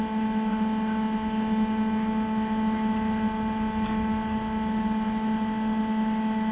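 Steady electric hum at one fixed pitch with a row of overtones, with faint light ticks now and then above it.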